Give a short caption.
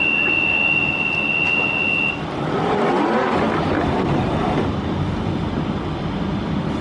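London Underground 1992 Stock train standing at a platform.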